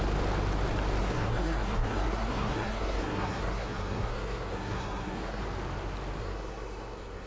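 Small waves washing up over a flat sandy shore: a steady hiss of surf that slowly fades out.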